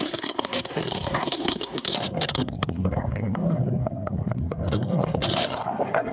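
Camera knocking and scraping against rock as the person filming falls among the boulders: a run of sharp clicks and thumps. The rushing water of a small waterfall runs underneath and turns muffled and low about two seconds in.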